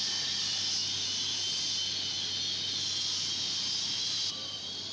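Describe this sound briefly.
Steady high-pitched whine of running shop machinery with a low hum underneath.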